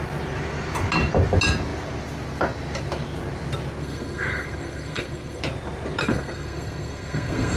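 Plastic spatula knocking against a glass bowl while stirring fruit into thick custard: two louder clinks a little over half a second in, then a few lighter scattered taps.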